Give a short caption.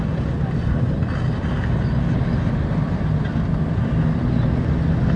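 Merkava tank's diesel engine running steadily at low revs, a low-pitched drone.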